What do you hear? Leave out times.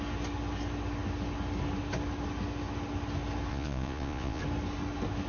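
Paint brushing on a board with small clicks and knocks as the board is handled on a table.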